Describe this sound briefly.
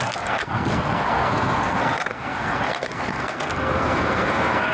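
Skateboard wheels rolling over a concrete sidewalk, with several sharp clacks of the board during tricks.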